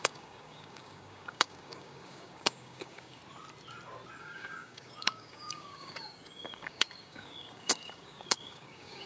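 Mouth sounds of eating soft durian flesh: sharp wet lip smacks about once a second, with quieter chewing between them. Birds chirp in short rising and falling whistles through the middle.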